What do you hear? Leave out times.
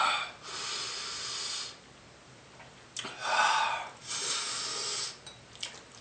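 A person eating quietly, with small clicks of chewing and a plastic fork.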